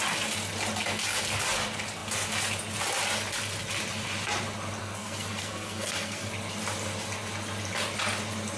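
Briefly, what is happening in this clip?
Kitchen tap running into the sink.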